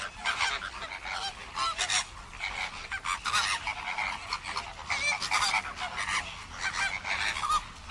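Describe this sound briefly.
A large flock of flamingos honking, many goose-like calls overlapping.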